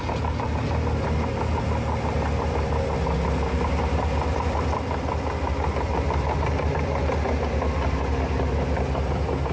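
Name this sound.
bulldozer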